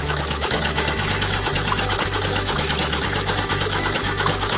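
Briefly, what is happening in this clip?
Rapid, even mechanical clatter of a miniature model diesel engine running a belt-driven toy water pump, with low tones stepping in pitch underneath.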